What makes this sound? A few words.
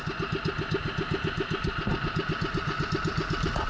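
boat engine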